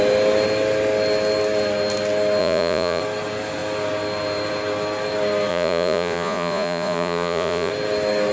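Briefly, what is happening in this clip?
Bagless upright vacuum cleaner switched on.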